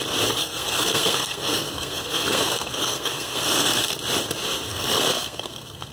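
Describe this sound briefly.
Dry leaves in a plastic bag crackling and crunching as they are squeezed by hand, a foley imitation of footsteps on dry leaves.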